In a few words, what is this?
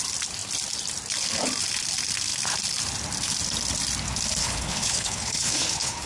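hose water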